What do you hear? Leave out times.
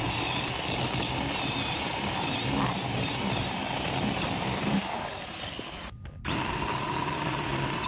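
Ryobi One+ 18-volt cordless chainsaw with a 10-inch bar running in long bursts, its electric motor giving a steady high whine that sags a little as the chain bites into crab apple wood. The whine winds down in pitch each time the trigger is let go, several times over.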